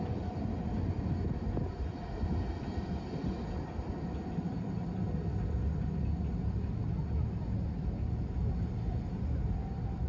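Airliner jet engines running, heard as a steady noise that holds an even level throughout.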